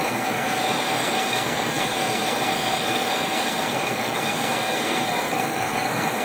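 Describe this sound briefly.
Metal lathe running steadily while turning a small valve part for a high-pressure hand pump, with a constant whine over the machine's running noise.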